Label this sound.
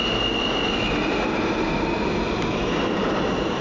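subway train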